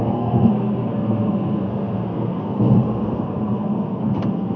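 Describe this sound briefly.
Steady road and engine noise of a car cruising at highway speed, heard from inside the cabin.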